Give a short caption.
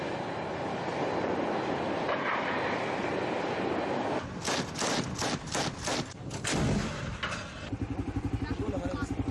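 Combat field audio.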